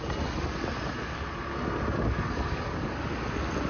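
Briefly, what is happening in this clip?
Wind rushing over the microphone of a moving motorcycle, a steady low rumble with the bike running underneath.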